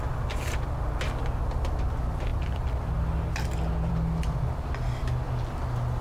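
Metal kitchen tongs clicking and scraping as seasoned fish fillets are picked up from a bamboo cutting board and laid onto foil on a charcoal grill, a few separate sharp clicks over a steady low rumble.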